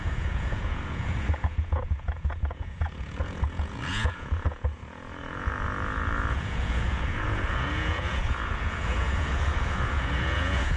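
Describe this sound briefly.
KTM 250 SX-F single-cylinder four-stroke motocross bike engine under race load, revving up and falling back again and again through the corners and gear changes.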